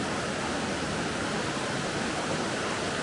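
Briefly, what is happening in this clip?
A small waterfall in a shallow rocky stream, water rushing and splashing steadily over boulders.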